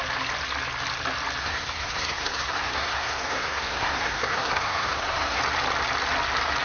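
Whole chicken deep-frying in a pot of hot oil: a steady sizzle full of fine crackles, with a low hum underneath.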